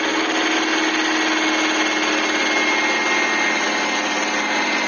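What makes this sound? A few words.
washing machine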